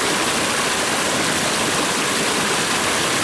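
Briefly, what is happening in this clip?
Water of a small rocky stream rushing steadily.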